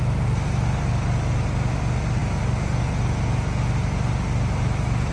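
Wheel Horse 522XI garden tractor engine idling steadily, with an even low pulsing.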